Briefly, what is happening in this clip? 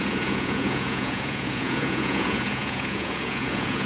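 Helicopter running on the ground before takeoff: the steady noise of the turbine engine and turning main rotor, with a steady high whine above it.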